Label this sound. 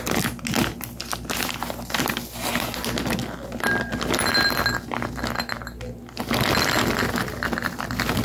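plastic bag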